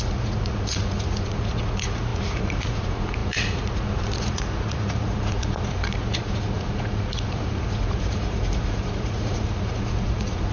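Light clicks and taps of fingers handling a playing card and pressing copper tape onto it on a plastic sheet, scattered and irregular, the sharpest about three and a half seconds in, over a steady low hum.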